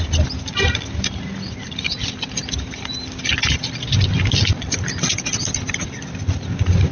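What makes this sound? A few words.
chain scrubbing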